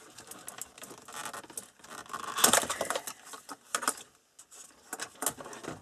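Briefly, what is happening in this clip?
Plastic handling noise from a Nissan Maxima instrument cluster being moved by hand after its wiring connectors are unplugged: scattered clicks and knocks of the plastic housing.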